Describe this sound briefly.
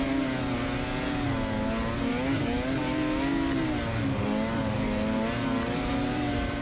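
Snowmobile engine running at cruising speed.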